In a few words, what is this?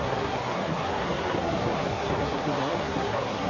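motorcycle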